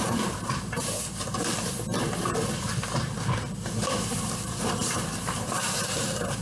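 A cardboard box being opened and handled by hand: scattered rustles, scrapes and light knocks of the flaps and packaging.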